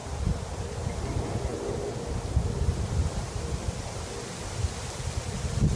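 Wind buffeting a phone microphone: an uneven low rumble with irregular gusts.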